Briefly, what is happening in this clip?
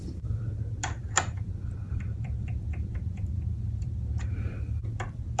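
Small metal shock damper parts clicking and tapping as they are handled and fitted onto a shaft held in a bench vise. A few sharper clicks come in ones and twos, with a quick run of light ticks early on, over a steady low hum.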